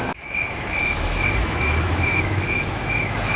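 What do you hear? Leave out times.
Night ambience.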